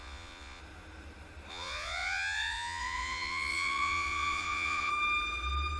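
Fire engine siren winding up: a wail that starts about one and a half seconds in, climbs smoothly in pitch and levels off into a steady high tone, over a low rumble.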